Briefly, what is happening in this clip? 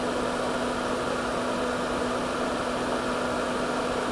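Solder fume extractor fan running steadily: an even whir with a constant low hum.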